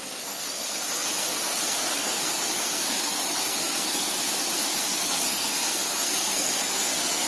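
Waterfall pouring over rocks into a pool: a steady rush of water, a little louder from about half a second in.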